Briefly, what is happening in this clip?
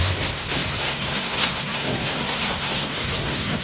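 Gloved hand rubbing crumbly rice-flour dough through a stainless steel mesh sieve: a soft, continuous fine scratching and rustling, over a faint steady low hum.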